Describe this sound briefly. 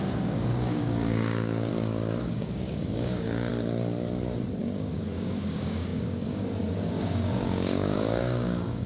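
Two racing quads' (ATV) single-cylinder engines revving up and falling off over and over as they circle a dirt oval. The pitch rises on the straights and drops into the turns.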